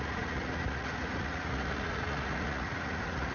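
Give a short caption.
Tata Hitachi EX110 crawler excavator's diesel engine running steadily under load while it works its boom and tracks.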